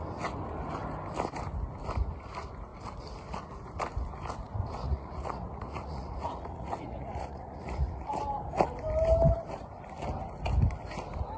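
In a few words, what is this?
footsteps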